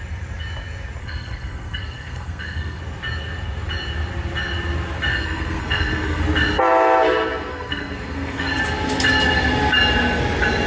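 MARC Siemens SC-44 Charger diesel locomotive approaching and rolling past, with a bell ringing about twice a second throughout. About six and a half seconds in comes a short horn blast, the loudest sound. The train's running noise grows louder toward the end as the locomotive passes.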